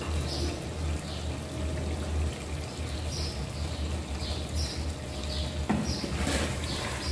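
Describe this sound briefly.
A spoon stirring and scraping in a pot of curry, with a few sharp knocks against the pot, over a steady low hum.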